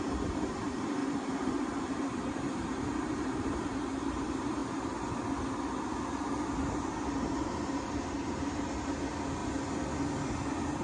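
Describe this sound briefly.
Car wash dryer blowers on the exit gantry running, a steady rush of air with a constant low hum that does not change.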